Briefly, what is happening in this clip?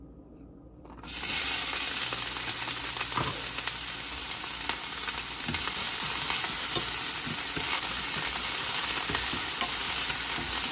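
Chopped garlic sizzling in hot oil in a stainless steel frying pan.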